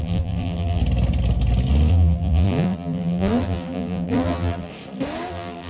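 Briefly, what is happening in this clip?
A 2012 Corvette Grand Sport's cammed LS3 V8 (BTR Stage 3 cam, ported heads, Kooks headers, NPP exhaust) being revved in place.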